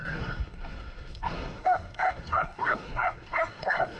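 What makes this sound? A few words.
dog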